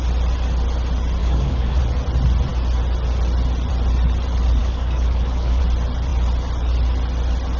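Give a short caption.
Steady low hum of room noise with no speech.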